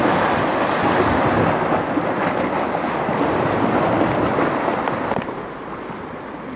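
Small sea waves washing over a pebble beach, with wind noise on the microphone. A sharp click comes about five and a half seconds in, and the sound is quieter after it.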